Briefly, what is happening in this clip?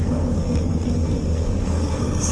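Loud, steady low rumble of wind buffeting a camera microphone on a cyclocross bike ridden at race speed, mixed with tyre noise over a paved path and snowy grass.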